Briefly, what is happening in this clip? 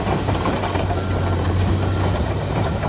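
Komatsu D85EX crawler dozer's diesel engine running under load while its blade pushes rocky soil, with scattered clanks and knocks from the steel tracks and rocks.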